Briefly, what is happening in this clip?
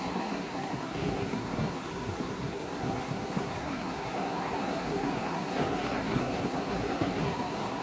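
Can-Am Ryker three-wheeled motorcycle cruising.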